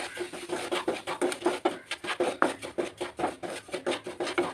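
Spatula scraping and stirring dry-looking semolina (rava) in a pan as it is roasted, in quick, irregular strokes.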